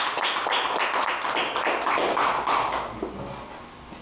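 A few people clapping, about four to five claps a second, fading out about three seconds in.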